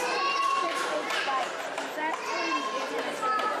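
Children's high-pitched voices talking and chattering in a large room, with no clear words.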